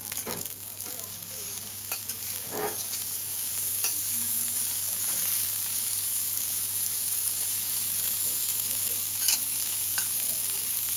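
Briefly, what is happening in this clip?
Wagyu steaks sizzling on a teppanyaki iron griddle, a steady hiss of frying.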